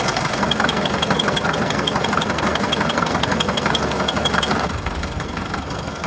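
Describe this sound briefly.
Csepel D-352 fire engine's diesel engine running at idle with a knocking clatter.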